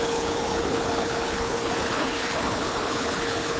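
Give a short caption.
Craftsman 1700 PSI pressure washer running, its motor whining steadily under the hiss of the spray from its gentlest nozzle.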